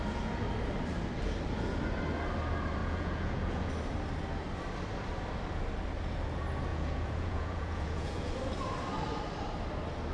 Avenue du Rock’n’Roll, Belval, Esch-sur-Alzette, Luxemburg - shopping center walk
Esch-sur-Alzette, Belval, walking in a shopping center, it has just opened, only a few people are around
(Sony PCM D50, Primo EM172)
Canton Esch-sur-Alzette, Lëtzebuerg